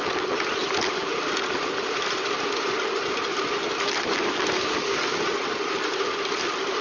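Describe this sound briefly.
Steady rolling noise of road bikes on a concrete road, tyre hum and wind rush on a bicycle-mounted camera's microphone.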